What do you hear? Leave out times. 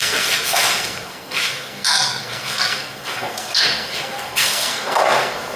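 Repeated short swishes of a wooden long staff (jang bong) swung and spun through the air, mixed with knocks of bare feet and the staff on the training mats.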